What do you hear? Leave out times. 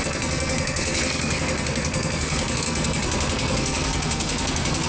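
Concrete mixer's engine running steadily at a slab pour, with a rapid, even knocking beat.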